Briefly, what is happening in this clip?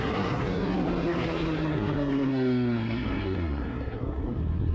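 2008 Yamaha R6 inline-four with an Akrapovic megaphone exhaust, heard from the rider's helmet.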